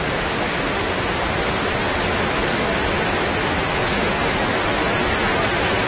Brakel, Germany - Plastic Greenhouse at Night
01:30 inside a 4x3 meter greenhouse made of plastic sheeting. Microphone placed on the ground on a small tripod approximately 0.5 meters in from the entrance.
The location of the greenhouse is at a family friends house in the immediate area. I didn't geo locate the exact spot for privacy reasons.
Recorded with a Zoom h5 XYH-5 Capsule.